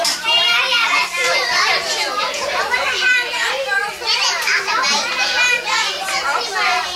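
A roomful of young children chattering and calling out at once, their high voices overlapping.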